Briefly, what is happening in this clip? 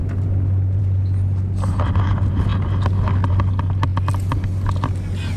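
A steady low engine drone.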